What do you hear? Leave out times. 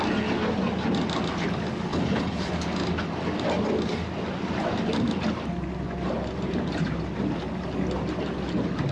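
Small fishing boat under way at trolling speed: a steady low motor hum, with water rushing along the hull and wind buffeting the microphone.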